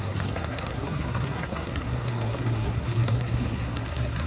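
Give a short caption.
Water pouring in a thin stream from a flood-damaged Yamaha R6's engine crankcase into a metal drain pan: floodwater being drained off before the oil drain plug is pulled.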